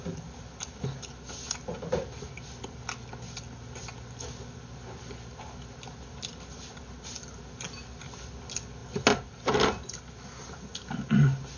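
Eating sounds: chewing, with light clicks and taps of metal chopsticks on a plate and bowl, and a couple of louder knocks near the end.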